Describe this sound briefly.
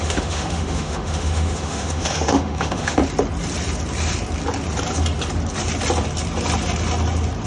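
Crinkled brown packing paper rustling and crackling as it is pulled out of a cardboard product box.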